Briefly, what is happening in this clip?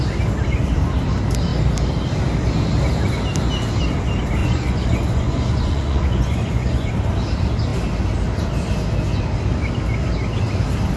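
Steady low background rumble of outdoor ambience.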